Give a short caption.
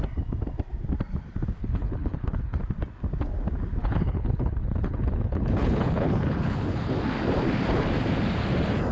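Wind buffeting the microphone over the low rumble of a moving vehicle.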